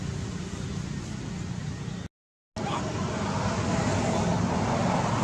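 Steady outdoor rushing background noise. It drops to dead silence for under half a second about two seconds in, then comes back slightly louder.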